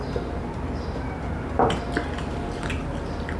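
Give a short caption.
Tableside eating sounds: small clicks of hands and food on plates.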